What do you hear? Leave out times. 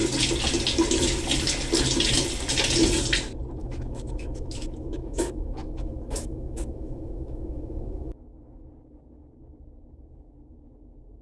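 Kitchen faucet running in a stream over hands being washed at the sink.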